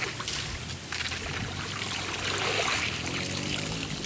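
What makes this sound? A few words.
water splashing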